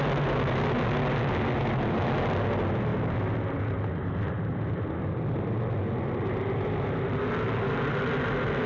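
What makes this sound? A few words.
race car engine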